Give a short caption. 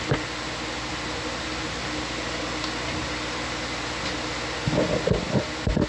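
Steady hum of equipment and fans behind an open comms microphone.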